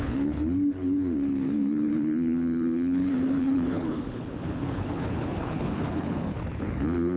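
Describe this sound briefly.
Dirt bike engine ridden hard.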